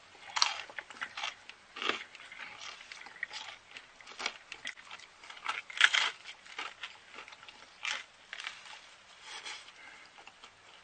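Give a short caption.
Two people biting into and chewing thick square slices of tomato, cheese and basil pizza, close to the microphone.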